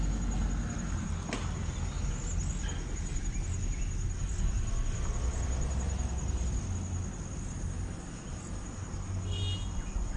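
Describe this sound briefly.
Insects chirring in a steady, high-pitched trill over a louder, uneven low rumble.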